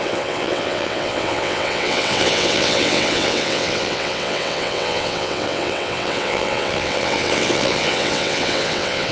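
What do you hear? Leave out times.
Roomba robot vacuum running, a steady whir of its suction motor and brushes with a faint steady hum.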